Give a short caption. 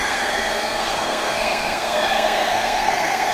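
Handheld hair dryer running steadily, blowing wet acrylic pour paint across a canvas.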